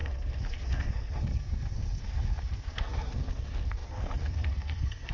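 Mountain bike riding fast down a stony dirt trail: a steady low wind rumble on the microphone, with frequent clicks and rattles from the bike and its tyres over stones and gravel.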